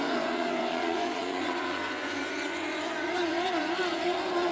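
Several winged Lightning sprint cars racing on a dirt oval. Their engines run at high revs, the pitch wavering up and down several times a second from about three seconds in.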